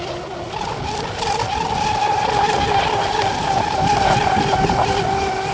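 A fast electric radio-controlled catamaran running flat out across the water, its motor and propeller giving a steady high whine over the hiss of spray. The whine jumps up about half a second in and grows louder as the boat passes.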